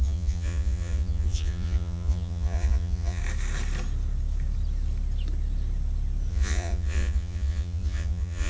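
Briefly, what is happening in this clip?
A steady low rumble, with short scrapes and rustles now and then as a toothed timing belt is worked by hand onto the cam sprocket and pulleys.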